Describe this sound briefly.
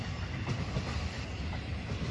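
Freight train's loaded intermodal container cars rolling past at close range, steel wheels running steadily over the rails.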